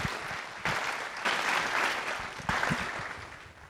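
Audience applauding, faint, dying away about three and a half seconds in.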